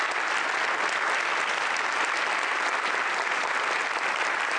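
Audience applauding steadily, dense even clapping.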